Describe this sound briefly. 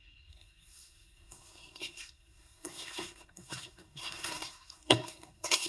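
Salted bitter gourd slices being gathered and squeezed by hand in a stainless steel bowl to draw out their juice: irregular wet handling and dripping, with light knocks that make the steel bowl ring.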